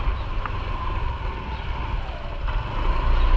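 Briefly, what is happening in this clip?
Motorcycle under way: its engine running steadily, mixed with road and wind noise.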